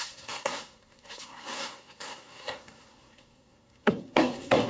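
Mallet strikes on a Willys MB windshield frame, knocking it to shift its position. A few scattered knocks come first, then a quick run of four or five sharper strikes near the end, each with a short metallic ring.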